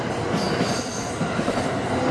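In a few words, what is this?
train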